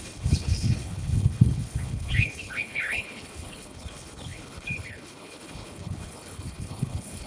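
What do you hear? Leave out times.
Birds chirping: scattered short, high chirps.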